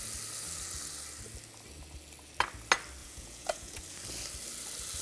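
Small cubes of lamb browning with onion in a pot, a soft steady sizzle while the meat turns from red to brown. Three short sharp clicks come a little past the middle.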